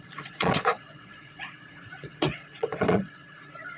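A few sharp knocks and clatters from handling a motherboard and soldering iron on a workbench. The loudest comes about half a second in, and two more follow near the three-second mark, over a faint steady hum.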